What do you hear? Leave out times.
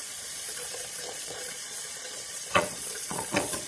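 Bathroom sink tap running steadily into the basin.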